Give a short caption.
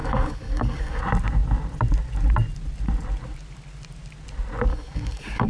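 Muffled boat and water noise heard through an underwater camera: a steady low hum from the boat, with water washing and bubbling over the housing and scattered knocks.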